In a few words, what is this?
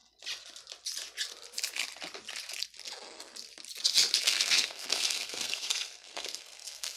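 plastic wrap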